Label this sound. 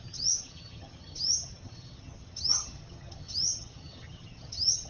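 bird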